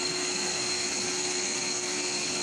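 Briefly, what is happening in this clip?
HDPE silicon core pipe extrusion line running: a steady whir of the motors and water pumps on its vacuum cooling tanks, with several high, even whining tones over it.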